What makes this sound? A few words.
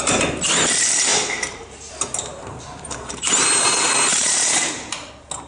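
impact wrench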